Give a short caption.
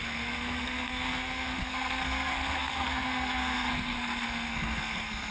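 Sportbike engine heard from the rider's seat while cruising, its pitch climbing slowly under throttle and dropping back several times, over a steady rush of wind and road noise.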